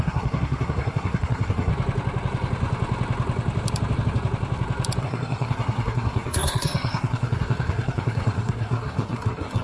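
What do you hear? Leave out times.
Small engine of a motorised outrigger banca running steadily with a fast even beat.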